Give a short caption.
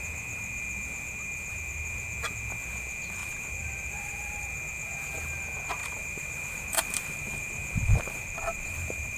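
Night insects, likely crickets, chirping in a steady high drone. Scattered clicks, scrapes and a few knocks of a knife and grater on a wooden stool sound over it.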